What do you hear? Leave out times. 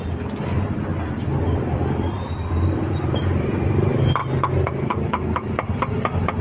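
Cleaver chopping grilled meat on a wooden chopping block: sharp, irregular knocks.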